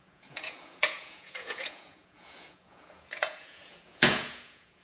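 Steel bolts clinking against each other and a tin can as they are handled in it, several separate sharp metallic clinks. A louder metal clank with a short ring about four seconds in.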